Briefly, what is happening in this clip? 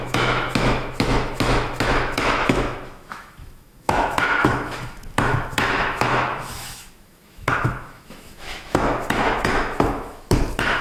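A mallet knocks new pine splice pieces and a bottom-rail extension home onto an old pine door for a dry fit.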